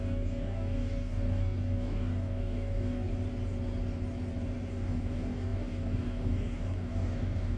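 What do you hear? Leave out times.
MAN six-cylinder diesel of a 2007 Fendt 920 Vario TMS tractor running steadily at road speed, heard inside the cab, at roughly 1,800–1,950 rpm. Its deep drone holds nearly level, easing slightly in pitch over the stretch.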